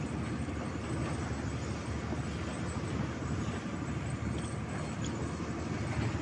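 A steady low rumble with no clear pitch, with a couple of faint ticks about halfway through.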